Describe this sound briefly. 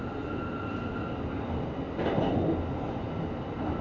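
Running noise of a Kintetsu Series 23000 Ise-Shima Liner electric express, heard from inside the train.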